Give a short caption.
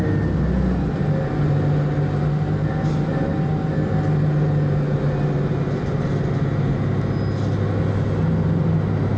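City bus engine and drivetrain heard from on board while driving: a steady low drone with road noise.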